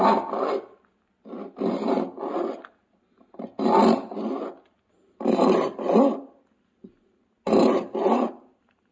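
Hand hacksaw cutting across a threaded metal rod, rasping in short strokes that come in pairs about every two seconds, with brief pauses between.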